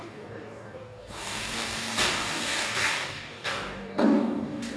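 Red cordless drill running for about two seconds as it bores into the top rail of a metal window frame. It is followed about four seconds in by a single loud knock as the drill is set down.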